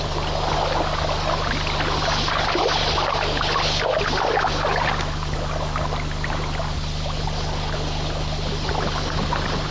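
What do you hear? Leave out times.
Splashing and rushing noise from a large flock of red-billed queleas at a waterhole, coming in uneven bursts, over a steady low hum.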